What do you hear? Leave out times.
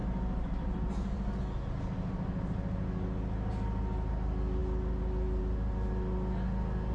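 Passenger ferry's engines running, a loud, steady low drone with a constant hum heard through the cabin.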